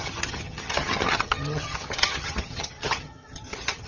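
Brown-paper courier mailer bag crinkling and rustling as it is handled and opened, in a run of short, irregular crackles.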